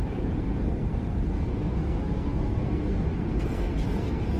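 Steady low rumble of airflow and engine noise heard inside a Boeing 737-800's flight deck during the approach.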